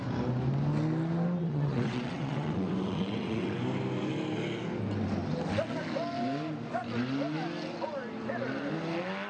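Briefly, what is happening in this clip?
Several stock demolition-derby cars' engines revving up and down together as they drive and ram.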